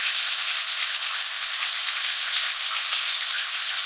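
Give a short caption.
Steady trickling, splashing water: an even hiss with a fine patter of small splashes in it.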